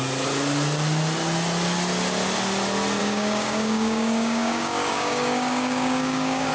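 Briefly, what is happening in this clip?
Turbocharged VW 07K 2.5-litre five-cylinder engine making a full-throttle pull on a chassis dyno.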